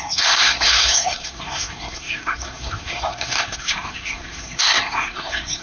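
A fork scraping and tapping in a foil-lined baking pan as it moves pork chops in their juices: a few short, faint scrapes about half a second to half a second in, and one sharp tap about four and a half seconds in.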